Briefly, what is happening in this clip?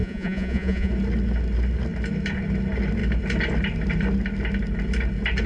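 Car driving slowly along a street: a steady low engine and road rumble with scattered rattles and clicks.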